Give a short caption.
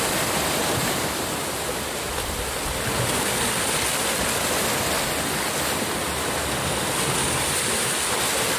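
Wind and sea waves.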